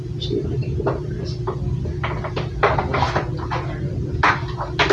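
Scattered knocks and clicks of computer cables and plugs being handled and bumped against a TV stand while they are untangled and rerouted. The loudest knock comes about four and a half seconds in.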